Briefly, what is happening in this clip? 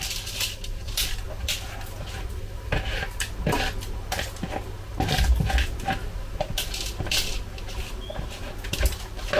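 Dry long-grain rice pouring from a bowl into a cooking pan, the grains pattering in an irregular run of small clicks, with a spoon scraping and tapping against the bowl.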